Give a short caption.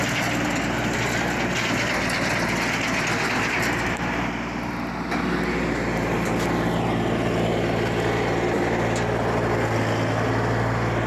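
Massey Ferguson 6028 28 hp compact tractor's engine running steadily while driving its front-mounted multi-crop harvester through grass.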